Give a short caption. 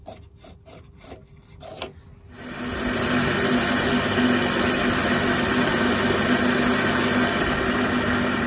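A few light clicks of metal parts being handled.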